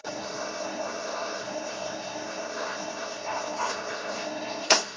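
Steady electrical hum holding several fixed tones, starting abruptly a moment in. A few faint ticks follow, then one sharp click shortly before the end.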